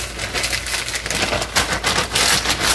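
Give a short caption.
Packaging being crumpled.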